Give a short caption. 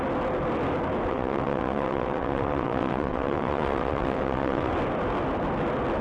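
Vintage metro train running at speed through a tunnel: a loud, steady rumble and clatter of steel wheels on rails, heard from inside the carriage.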